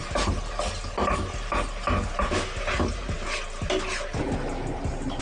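A spoon knocking and scraping against a stainless steel pot while minced beef is stirred and broken up in it, a string of sharp clicks for about four seconds. After that the meat sizzles quietly in the hot pot.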